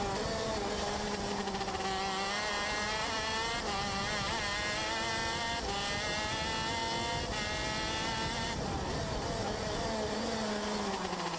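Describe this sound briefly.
A 125cc KZ shifter kart's two-stroke engine at full racing pace, heard close up from the kart itself.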